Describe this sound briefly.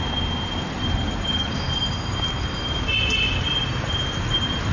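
Street ambience: the low, steady rumble of passing traffic.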